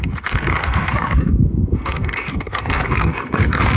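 Packaging rustling and crinkling as brake kit parts are unwrapped and handled, a dense run of small crackles with a short pause about one and a half seconds in.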